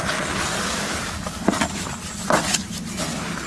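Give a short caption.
Round-nose trowel mixing refractory cement and water in a plastic bowl: a few gritty scrapes through the crumbly, still-dry mix and sharp clicks as the steel blade knocks the bowl.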